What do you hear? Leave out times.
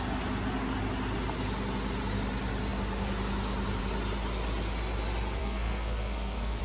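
Steady low hum of a vehicle engine idling under outdoor background noise.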